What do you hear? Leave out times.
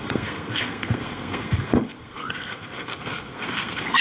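Young Maine Coon kittens moving about close to the microphone.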